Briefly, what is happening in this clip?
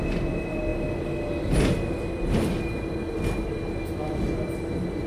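Hong Kong double-decker electric tram running on street track, heard from on board: a steady hum with several irregular clunks from the wheels on the rails.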